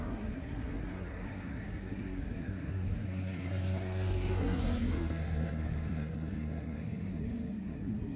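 A motor vehicle driving past: a steady engine hum that grows to its loudest a little past halfway, its pitch dropping as it goes by, then fades somewhat.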